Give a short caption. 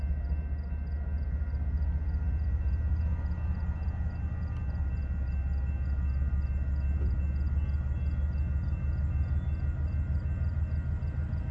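Railroad grade-crossing bell ringing steadily.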